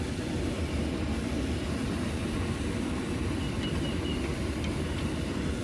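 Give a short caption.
Steady hiss of a brazing torch flame heating copper refrigerant line fittings to sweat them loose.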